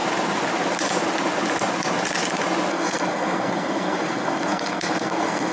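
A plastic 3x3 Rubik's cube being turned by hand to scramble it: a handful of sharp, irregularly spaced clicks as its layers turn, over a faint steady hiss.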